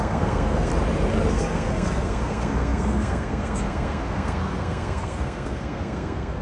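City street traffic: a steady low rumble of passing vehicles, easing off a little in the second half.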